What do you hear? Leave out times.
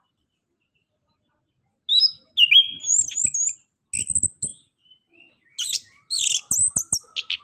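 Chestnut-capped thrush (anis kembang) singing in rapid runs of varied high chattering and whistled notes.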